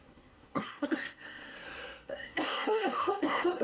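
A person laughing: a few short breathy bursts about half a second in, then a quick run of rapid laughing pulses in the second half.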